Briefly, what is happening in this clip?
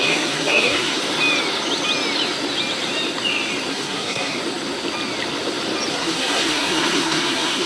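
Running water with birds chirping.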